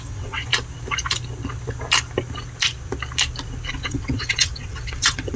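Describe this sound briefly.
A person chewing a mouthful of soft instant curry noodles.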